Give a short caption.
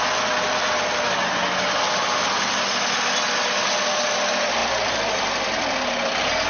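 Engine of a '102' tracked rice combine harvester running as it drives loaded with sacks of harvested rice. The engine note dips and rises a few times.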